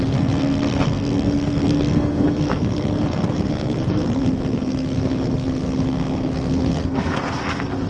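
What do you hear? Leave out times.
Kawasaki Ninja ZX-6R's inline-four engine heard from the bike, with wind noise on the microphone.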